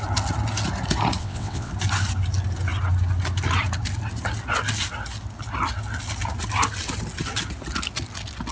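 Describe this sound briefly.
A husky and a golden retriever play-fighting, with scattered short whines and yips and some scuffling underfoot.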